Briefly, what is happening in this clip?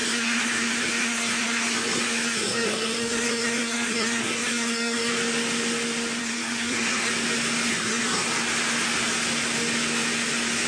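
A Mikron VCE800ProX CNC milling machine's spindle running while a small end mill cuts a metal plate.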